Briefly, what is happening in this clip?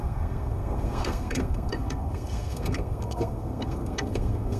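Scattered small clicks and knocks of a hand working in an engine bay, tightening a plastic A/C pressure switch onto its metal-threaded fitting. Underneath is a steady low background rumble.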